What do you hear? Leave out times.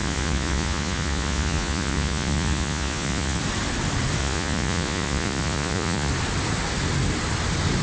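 Close-up waterfall: a steady, unbroken rush and hiss of water falling onto rock, with spray.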